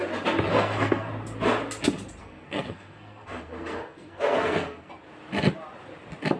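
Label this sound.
knife chopping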